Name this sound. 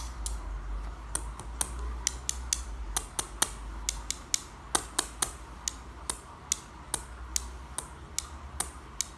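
pool tiles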